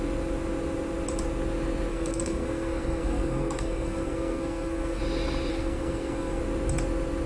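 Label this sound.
computer mouse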